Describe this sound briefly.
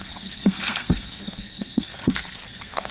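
Muddy paddy water sloshing and splashing as hands and legs churn through it, over a steady high insect chorus.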